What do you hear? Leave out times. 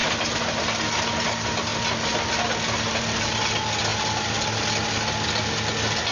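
Large Caterpillar crawler bulldozer's diesel engine running steadily as the machine climbs a rocky slope, with many small knocks and rattles from its steel tracks on the rock.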